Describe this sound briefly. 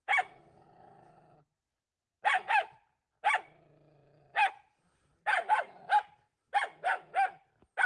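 A frightened black-and-tan dog barks over and over in quick runs of several sharp barks, with low growls in the short pauses. This is defensive, fear-driven barking from a wary dog that is all bluster.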